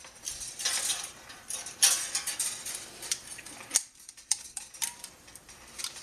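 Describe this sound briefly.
Baling wire scraping and clicking against the steel of an electric motor stator as it is fed through the slots: irregular short metallic scrapes and ticks.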